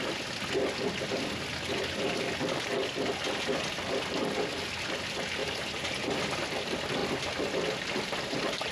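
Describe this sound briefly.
Steady wash of splashing water, with a knife scraping curls off a wooden feather stick in repeated strokes.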